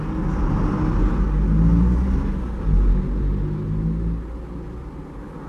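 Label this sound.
vehicle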